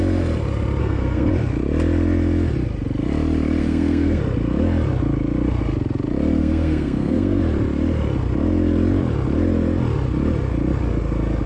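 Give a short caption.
Dirt bike engine running hard on a trail ride, its pitch rising and falling constantly as the throttle opens and closes.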